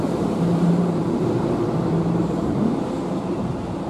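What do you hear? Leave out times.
Keihan electric commuter train moving along the station platform, a steady rumble of wheels on rail with a low motor hum.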